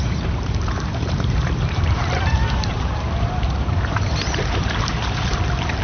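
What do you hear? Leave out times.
Steady low rumble of wind buffeting the microphone over lake water.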